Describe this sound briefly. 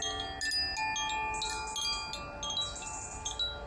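Hand-held cylindrical wind chime swung by hand, its clapper striking the inner tuned rods again and again. Several clear pitches ring and overlap, each strike leaving a long sustained tone.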